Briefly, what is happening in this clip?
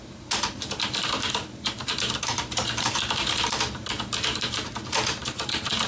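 Typing on a TEX Shinobi mechanical keyboard: runs of quick key clicks with short pauses between them.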